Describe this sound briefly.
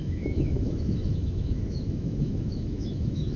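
Small birds chirping and twittering in the background over a steady low rumble on the microphone.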